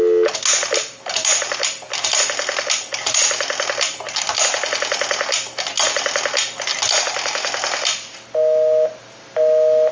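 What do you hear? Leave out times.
A click.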